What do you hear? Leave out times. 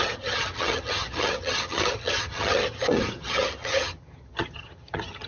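Stiff-bristled brush scrubbing grease and grime off a car's bare steel inner wheel well, in runs of quick back-and-forth strokes broken by short pauses. Several sharp knocks stand out above the scrubbing.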